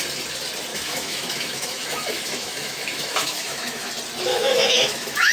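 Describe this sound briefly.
Bathwater splashing and sloshing in a plastic tub and bucket, with water scooped up by mug and poured over a child, plus a few sharp knocks.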